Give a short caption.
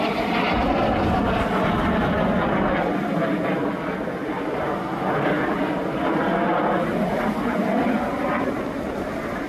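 Fixed-wing display aircraft flying past with engines running. The sound is loud and continuous.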